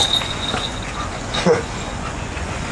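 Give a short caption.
The little bell on a walking toy dog jingles faintly and high, with a couple of light clicks.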